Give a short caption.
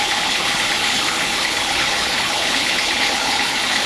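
Band sawmill running steadily, its blade cutting lengthwise through a large teak beam: a constant hissing whir with a steady high tone over it.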